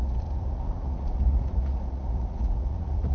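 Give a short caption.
Cabin noise of a 2015 Mercedes-Benz C300 BlueTEC Hybrid on the move: a steady low rumble of tyres and drivetrain.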